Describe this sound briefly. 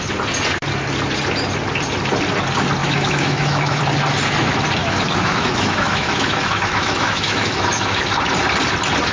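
Water running steadily.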